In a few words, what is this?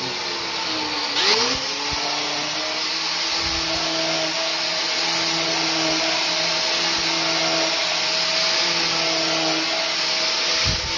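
angle grinder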